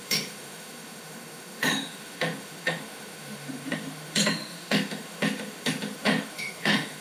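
A baby tapping a toy xylophone with a wooden mallet: about a dozen irregular strikes, some leaving a short ringing note, the loudest about one and a half seconds in and near the end.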